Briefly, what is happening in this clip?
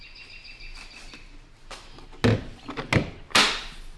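A storage hatch on a canoe deck being handled: a series of sharp clicks and knocks from its hinged lid and latch.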